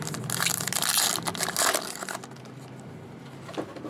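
Crinkling and rustling of trading cards and a foil pack wrapper being handled, in a run of sharp bursts over the first couple of seconds that then dies down.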